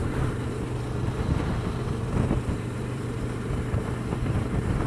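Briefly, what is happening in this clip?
Kawasaki Versys 650's parallel-twin engine running at a steady cruise, heard from on the bike, with wind rushing over the microphone.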